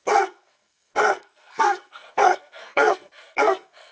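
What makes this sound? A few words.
dog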